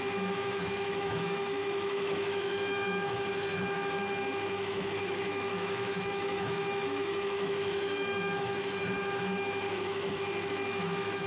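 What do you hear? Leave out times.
CNC router's spindle cutting wood with a small bit on a 3D relief contour pass: a steady high whine, with lower tones gliding up and down again and again as the machine's axes move.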